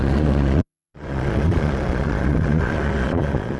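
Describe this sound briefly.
Motorcycle engine running steadily under load on a continuous uphill climb, heard from the rider's seat.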